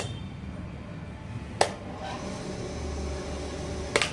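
Sharp clicks of buttons being pressed on a water-level pump controller, three of them a second or two apart, over a low steady hum.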